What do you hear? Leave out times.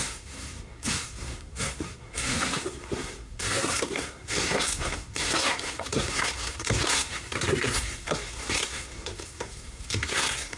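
Hands squeezing, kneading and tearing thick slime: a dense run of small crackles, pops and sticky squelches as air pockets burst and the slime pulls apart.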